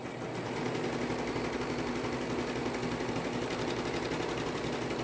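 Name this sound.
serger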